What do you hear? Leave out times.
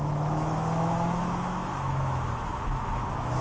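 2006 Mustang GT's 4.6-litre V8 heard from inside the cabin through a catless Pypes off-road X-pipe and Magnaflow axle-back mufflers.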